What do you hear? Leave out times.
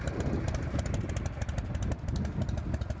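S&S shovelhead V-twin of a hardtail bobber motorcycle idling with an even beat of firing pulses, run without a warm-up, and sounding good and tight.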